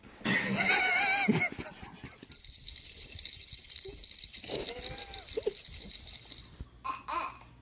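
Babies laughing and squealing: a squealing laugh about half a second in, then a baby cooing and squealing over a steady high rattle from a shaken toy, and a short baby laugh near the end.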